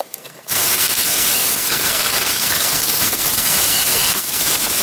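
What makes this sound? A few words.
rotary tool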